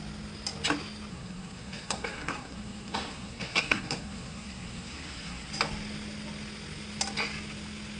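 A spoon or spatula stirring food in a pan, with irregular clinks and knocks against the pan's side.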